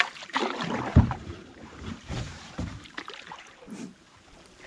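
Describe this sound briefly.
Canoe paddling: irregular paddle strokes swishing through calm water, with a few sharp knocks against the canoe.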